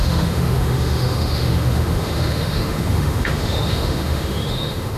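Outdoor ambience: a steady low rumble with a few faint, short, high chirps of birds scattered through it.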